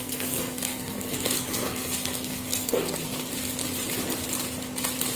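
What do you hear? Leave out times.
Clear plastic bag stuffed with snack packets crinkling and rustling in the hands as its neck is twisted shut with a metal twist tie, with irregular sharp crackles throughout over a steady low hum.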